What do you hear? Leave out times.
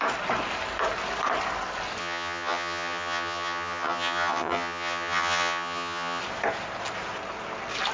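A spoon stirring and knocking in a cooking pot: scattered clinks and knocks.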